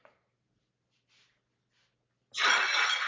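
A mixing bowl handled with a few light clinks, then a loud brushing scrape lasting about a second near the end as flour is wiped out of the bowl.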